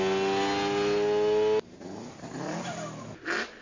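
Motorcycle engine held at high revs on a dynamometer: a loud steady note rising slightly in pitch, cut off abruptly after about two seconds. Then a quieter car engine note wavers up and down, with two short loud blips near the end.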